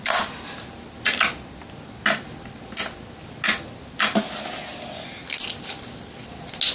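Glossy slime clicking and popping as fingers poke and squeeze it: a string of short, sharp snaps, about one a second at uneven intervals.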